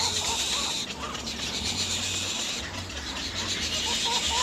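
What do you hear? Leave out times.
Little egret nestlings begging at the nest.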